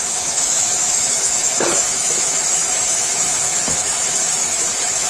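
Steady sizzle of diced potatoes frying in oil in an aluminium pot, with one sharp knock about one and a half seconds in and a fainter one a couple of seconds later.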